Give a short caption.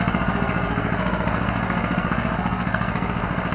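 Small Honda tractor's engine running steadily, slowly growing fainter as it manoeuvres away.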